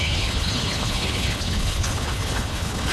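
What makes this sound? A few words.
bird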